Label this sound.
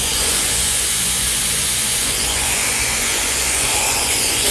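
hair dryer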